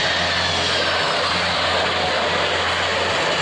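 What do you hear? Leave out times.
Boeing 747-400F's four jet engines roaring steadily on a low flyby, with a faint falling whine in the roar. No backfire bangs.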